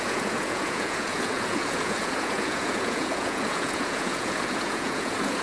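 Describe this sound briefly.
Mountain stream running over a rocky bed: a steady, even rush of water.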